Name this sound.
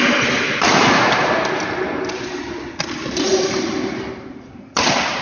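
badminton racket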